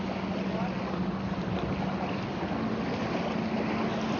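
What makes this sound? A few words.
wind and waves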